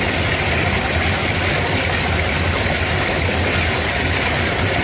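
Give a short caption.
Running water of a stream flowing steadily, a continuous rushing and trickling.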